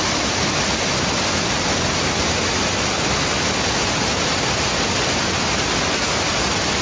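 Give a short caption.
Mountain torrent cascading through a narrow rock gorge: a steady, really loud rush of white water.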